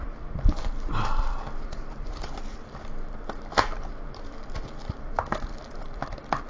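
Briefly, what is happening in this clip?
A box of Topps Finest baseball cards being unwrapped and opened by hand: irregular tearing and crinkling of plastic wrap and cardboard, with sharp clicks as the foil packs are pulled out and handled.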